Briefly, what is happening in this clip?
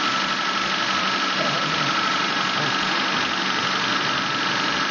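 1997 Honda Civic EX's four-cylinder engine idling steadily, heard close up in the engine bay, still warming up after a cold start.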